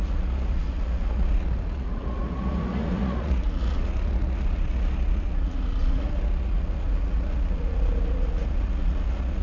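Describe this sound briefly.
Volvo B7TL bus heard from inside on the upper deck: the engine runs with a loud, vacuum-cleaner-like 'hoover' whine from its cooling fan.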